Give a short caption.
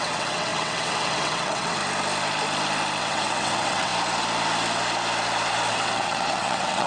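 1983 Kubota B6100 compact tractor's three-cylinder diesel engine running as the tractor drives. The engine speed shifts several times.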